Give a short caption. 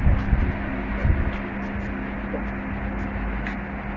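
Fork clicking and scraping lightly on a plate while a steady electrical hum runs underneath.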